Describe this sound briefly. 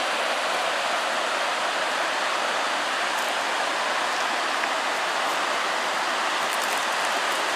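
Waterfall cascading down a rock face.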